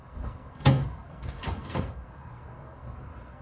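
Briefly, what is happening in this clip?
Scattered knocks and clatters of the Ford Maverick's underbelly shield plate being held up and fitted against the truck's underbody.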